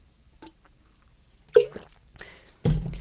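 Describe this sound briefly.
Mostly near silence, broken by short bits of a man's voice.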